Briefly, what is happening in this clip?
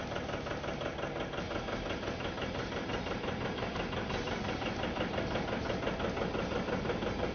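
John Deere 820's big two-cylinder diesel engine running steadily with an even, rhythmic beat, just after being started by its gasoline pony engine.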